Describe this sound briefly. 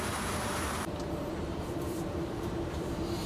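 Steady low rumble of a vehicle running, heard from inside the cab.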